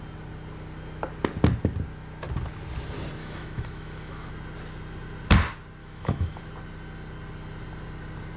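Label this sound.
cordless drill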